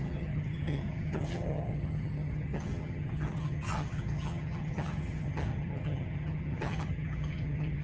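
A metal fork cutting through a crispy fried mackerel croquette and clicking against a plate, then chewing of the crunchy patty, as scattered small clicks and crackles. A steady low hum runs underneath.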